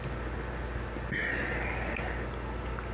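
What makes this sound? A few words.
sniff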